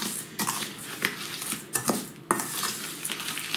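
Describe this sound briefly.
A dry curing mix of coarse salt, sugar and ground spices being stirred in a stainless steel bowl: a continuous gritty scraping and rustling, full of irregular scratches of the grains against the metal.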